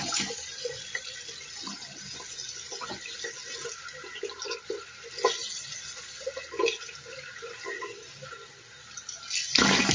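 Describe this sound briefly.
Tap water running steadily into a sink while a person splashes it onto their face to rinse off a face mask, with several louder splashes at irregular intervals.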